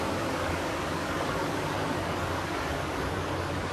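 Caterpillar 6015B hydraulic mining excavator running: a steady low engine drone under an even hiss of noise.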